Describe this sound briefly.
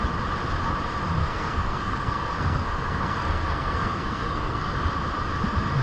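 Steady rush of whitewater foaming around a kayak surfing a river wave, close to a camera mounted on the boat.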